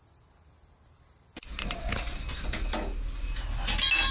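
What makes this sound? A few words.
pots and pans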